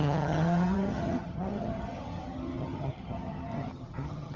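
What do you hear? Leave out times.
Rally car engines revving hard through a tight chicane. One car accelerates away, its pitch climbing and dropping back with each of several upshifts as it fades.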